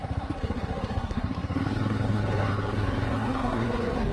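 ATV engine running at low revs with a pulsing putter for about two seconds, then picking up revs and running smoothly as the quad pulls away.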